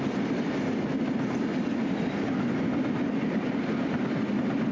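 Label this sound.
steam train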